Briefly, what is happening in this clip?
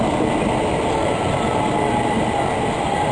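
Southern Class 377 Electrostar electric multiple unit running along the platform, the rumble of its wheels on the rails under a motor whine.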